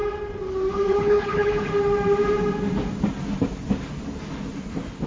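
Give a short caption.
Steam train whistle sounding two long, steady blasts.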